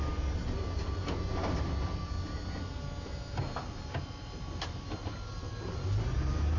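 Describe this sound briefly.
A truck driving through a parking structure.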